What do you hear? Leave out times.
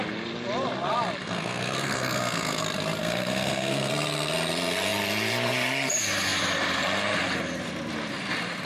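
Rally-car engines revving hard on a loose track, the pitch climbing and falling back again and again through gear changes and throttle lifts. A Subaru Impreza's flat-four is heard first; after a quieter lull, an open racing buggy's engine revs the same way.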